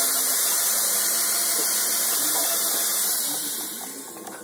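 Aerosol can spraying penetrating oil onto a rusty leaf-spring bolt: a steady hiss that fades out over the last second or so.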